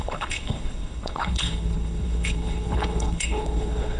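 A person sipping from a glass and swallowing, heard close up through a lapel microphone: quiet gulps with several short wet mouth clicks.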